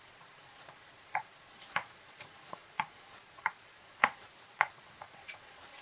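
A run of about ten sharp, separate taps on hard stone steps, a little under a second apart, over otherwise near silence.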